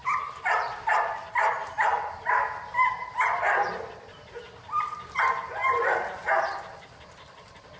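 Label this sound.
dog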